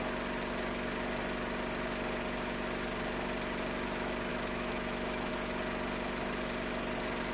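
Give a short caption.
Steady, unchanging motor whir with a constant hum, the running noise of a film projector playing silent home-movie film.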